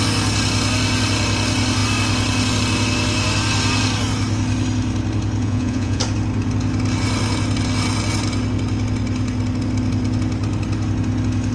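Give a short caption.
Stihl chainsaw revving and cutting in repeated bursts, its pitch rising and falling, over a steady engine drone that runs underneath.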